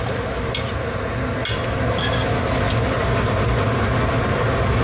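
A metal spoon clinks and scrapes against a stainless steel pan about four times in the first three seconds, one clink louder than the rest, while the fried garlic and chili relish is spooned out. Underneath runs a steady low hum with a faint hiss.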